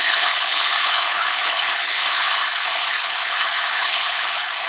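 Chicken drumsticks sizzling steadily in hot oil in a small kazan as they are stirred.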